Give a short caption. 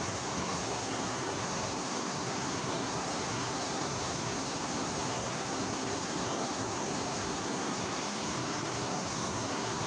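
Multi-head computerized embroidery machines running, their fast needle action blending into a loud, steady, even noise.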